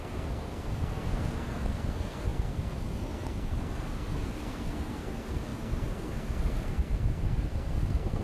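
Atlantic surf breaking and washing up the beach, with wind blowing across the microphone and adding a steady low rumble.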